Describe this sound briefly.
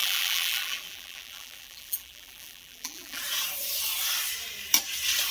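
A metal spoon stirring and scraping thick, grated-carrot halwa (gajar ka halwa) around a metal kadhai, in two spells of scraping with a quieter pause between. Three sharp clicks come as the spoon knocks the pan.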